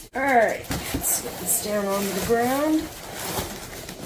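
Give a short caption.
Cardboard box and styrofoam packing being handled and pulled apart: scattered knocks, scrapes and rustles.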